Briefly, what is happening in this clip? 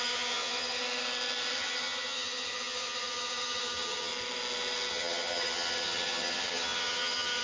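Align T-Rex 600 radio-controlled nitro helicopter in forward flight, its OS 55 glow engine and rotors running at a steady, high-pitched whine. The pitch wavers and the loudness swells slightly a few times as it flies around.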